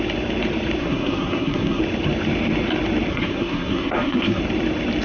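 Tarot cards being handled on a table: faint rustling and light taps, with one sharper click about four seconds in, over a steady low hiss.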